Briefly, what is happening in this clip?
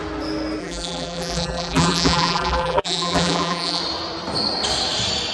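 Volleyball being struck in play: several sharp hand-on-ball smacks echoing in a gymnasium.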